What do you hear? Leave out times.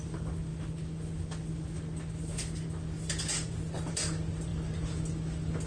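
Inside a train's passenger cabin as it rolls slowly through a station.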